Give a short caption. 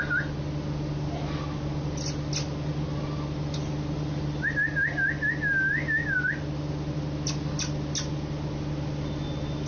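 French bulldog puppy whimpering in short, high, wavering whines that fall in pitch, in three bouts.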